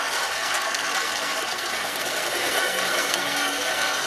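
Harbor Freight mini metal lathe running with a steady whine while its tool takes a light facing cut across the end of a steel bolt.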